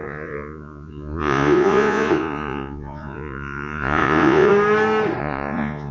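Water buffalo mooing: two long calls of about a second each that rise and then fall in pitch, a few seconds apart, with a fainter call near the end.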